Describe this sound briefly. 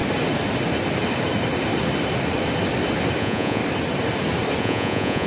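Steady rushing roar of a swollen mountain river in flood, unbroken and even throughout.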